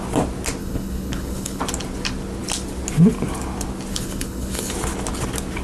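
Scattered sharp clicks and taps of laser-cut wooden model-kit pieces being handled and pushed into place, over a low steady hum.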